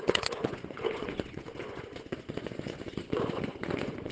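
Paintball markers firing rapid strings of shots: a fast burst of sharp pops in the first half-second, then more strings about a second in and again around three and a half seconds.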